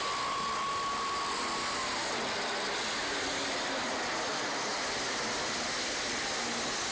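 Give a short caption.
Monster truck engines running, heard from the stadium stands as a loud, steady wash of noise.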